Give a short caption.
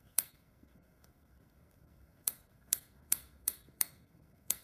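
Ignition spark snapping each time the breaker points open as the distributor is rocked back and forth by hand.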